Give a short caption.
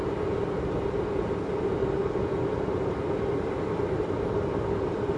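A car driving at steady speed: an even hum of engine and tyre noise that stays the same throughout.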